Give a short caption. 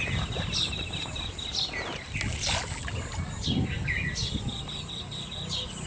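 Small birds chirping off and on over a low rumble.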